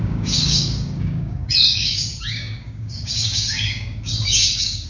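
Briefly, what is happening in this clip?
Baby plantain squirrel (coconut squirrel) squeaking while it is syringe-fed: runs of quick, high-pitched chirps, broken by short pauses.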